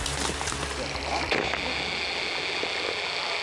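Coyol palm fruits being knocked down and gathered: a few sharp knocks and clicks, the clearest about one and a half seconds in, over steady outdoor noise with a high, level buzz.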